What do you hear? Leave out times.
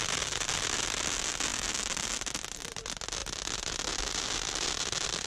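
Ground firework fountains spraying sparks, giving a dense, steady crackle.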